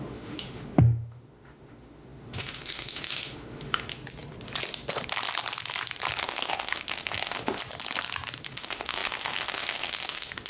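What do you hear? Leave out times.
Clear plastic cellophane bag around a candy apple crinkling continuously as it is handled and turned close to the microphone.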